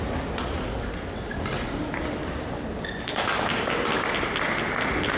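Indoor sports-hall ambience with scattered sharp clicks and knocks, becoming a busy run of quick ticks about three seconds in.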